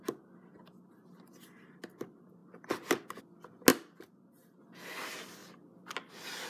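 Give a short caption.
A plastic toy playset being handled and turned round on a tabletop: soft scraping and rubbing swishes, about five of them, with scattered light plastic clicks and knocks.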